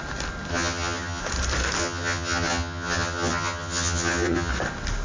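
Clear plastic parts bag crinkling and rustling as it is handled, in a series of short crackles.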